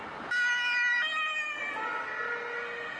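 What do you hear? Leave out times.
Two-tone sirens (Martinshorn) of German emergency vehicles on an emergency run.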